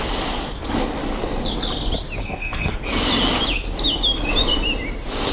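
Songbirds singing, faint, over a quiet outdoor background. From about halfway one bird repeats a quick series of high notes, roughly six a second.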